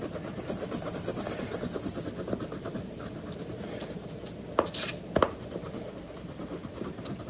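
An orange crayon rubbed quickly back and forth on paper, colouring in a shape: a faint, steady scratching, with two light knocks about halfway through.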